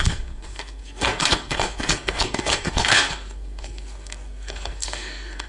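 A deck of tarot cards being shuffled by hand: a few flicks, then a quick run of card slaps lasting about two seconds, fading to faint rustling.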